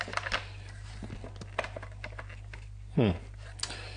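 Scattered light clicks and rustling of packaging being handled as a router is tugged out of a tight box.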